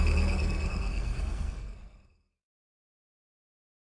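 Propane-fuelled Caterpillar forklift engine running steadily with a low hum, while it runs rich with high CO and hydrocarbon readings: not burning all its fuel, so it needs tuning. The sound fades out quickly about two seconds in.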